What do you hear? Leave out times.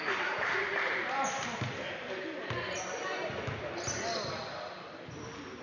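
Basketball bouncing on a hardwood gym floor amid players' shouts and chatter echoing around a large gym.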